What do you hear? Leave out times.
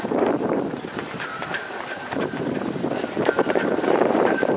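A horse cantering on a sand show-jumping arena: a rhythmic run of hoofbeats on the soft footing, swelling and fading as it passes.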